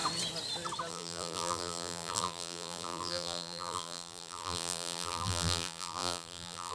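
Ducks calling on a pond: short rapid clusters of clucking notes, repeating about every two-thirds of a second, with higher bird chirps over them. A brief low rumble comes about five seconds in.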